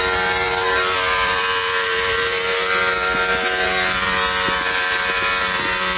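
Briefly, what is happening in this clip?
Handheld electric shaver running against a buzzed scalp: a steady, even-pitched motor buzz that holds unchanged throughout.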